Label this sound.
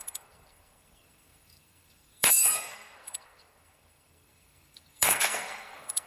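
revolver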